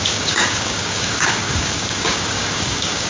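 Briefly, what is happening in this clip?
Metal spoon clinking lightly against a metal bowl and plate while eating: a handful of short, irregular taps.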